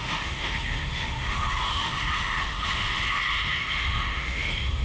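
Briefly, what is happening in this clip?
Steam locomotive running away along the track: a low rumble with a steady high-pitched squeal of wheels on the rails.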